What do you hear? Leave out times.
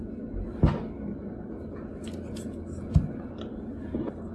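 Serrated knife sawing through a lemon on a cutting board.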